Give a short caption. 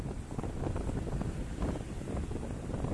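Heavy wind buffeting on the microphone of a two-wheeler cruising along a highway, over the rumble of the ride.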